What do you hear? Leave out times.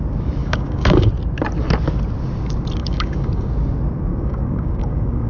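Water lapping and gurgling against a plastic sit-on-top kayak hull over a steady low rumble, with scattered sharp knocks and clicks on the boat.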